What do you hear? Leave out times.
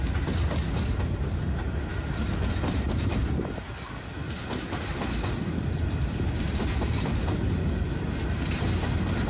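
Train passing on the line, a steady rumble with the wheels clicking rhythmically over rail joints.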